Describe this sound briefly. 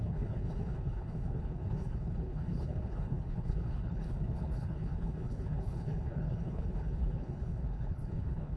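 Steady low road and engine rumble inside a car's cabin cruising at highway speed.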